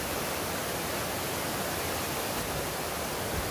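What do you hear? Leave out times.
Steady rushing of a waterfall, water pouring over the falls without a break.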